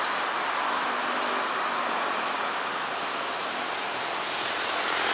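Steady hiss of road traffic with a faint engine hum, growing a little louder near the end.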